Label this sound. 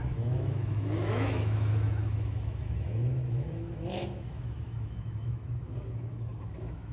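car exhaust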